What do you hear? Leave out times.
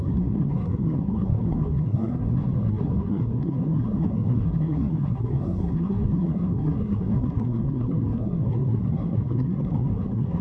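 Steady cabin noise of a Boeing 777-300ER in the climb, heard from a passenger seat: a dense, even low rush of airflow and engine sound that does not change.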